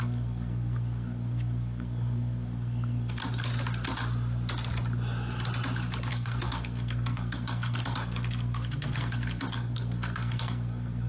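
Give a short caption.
Computer keyboard typing in quick runs of key clicks.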